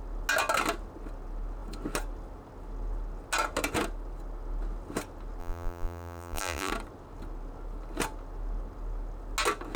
Sound effects > Objects / House appliances
A tin valentine's day chocolate box open and close.